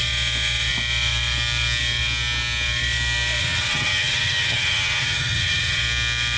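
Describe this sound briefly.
A steady electrical buzz made up of several constant tones, with a low hum underneath, unchanging throughout.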